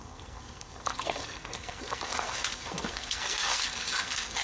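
A dog wading through shallow water and climbing out onto the bank with a retrieved goose: splashing and trickling water with scattered crackles, growing busier about half a second in.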